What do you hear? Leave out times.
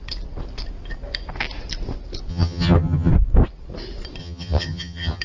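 Close-miked eating: a mouthful of rice chewed with small wet mouth sounds, and wooden chopsticks tapping and scraping against the bowl in many short clicks.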